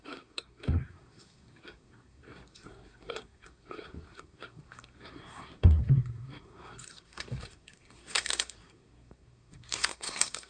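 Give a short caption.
Close-up chewing of chocolate-covered almonds: irregular crisp crunches as they are bitten and chewed.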